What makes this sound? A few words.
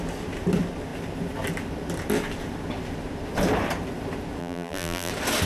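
kitchen handling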